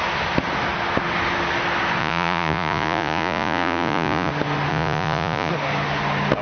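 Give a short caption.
Distant aerial fireworks bursting as scattered sharp pops, over a steady wash of road traffic noise.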